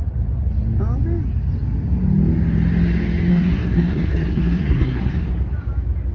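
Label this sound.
engine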